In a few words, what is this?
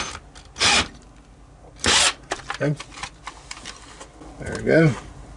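cordless drill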